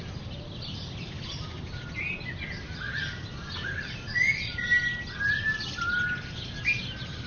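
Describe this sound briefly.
Small songbirds chirping and calling in quick runs of short, high notes, some runs stepping down in pitch. The calls come in busier, louder spells several times.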